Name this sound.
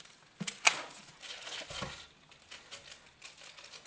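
plastic packaging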